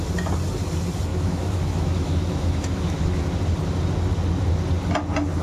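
Butter sizzling and foaming as it melts on a hot tawa, over a steady low hum, with a few light clicks: once near the start and twice more about two-thirds of the way through.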